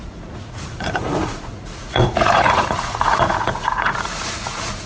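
A spoon stirring brown sugar into espresso, clinking against the glass or cup. A sharp knock about two seconds in is the loudest sound.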